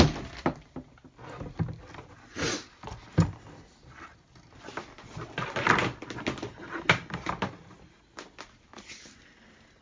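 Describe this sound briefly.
Irregular knocks and thunks of hard plastic parts being handled and bumped around a sink.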